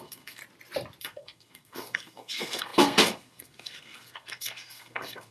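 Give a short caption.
Pages of a large picture book being turned by hand.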